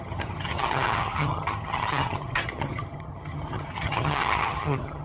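A person doing ab wheel rollouts: hard breaths in bursts with sharp knocks every second or two over a low rolling rumble.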